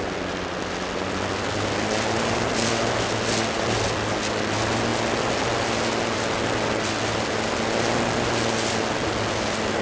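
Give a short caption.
Onboard sound of a Parkzone F4U Corsair electric RC model in flight: a steady motor-and-propeller hum at part throttle, its pitch shifting slightly now and then, with airflow rushing over the camera microphone.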